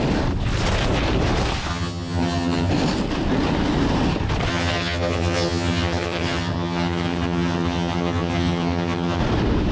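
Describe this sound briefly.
Wind buffeting the microphone and a snowboard's edges scraping over packed snow during a downhill run.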